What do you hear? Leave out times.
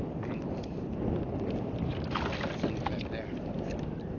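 Steady wind and water noise on a small kayak at sea.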